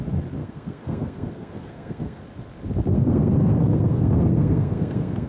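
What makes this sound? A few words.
wind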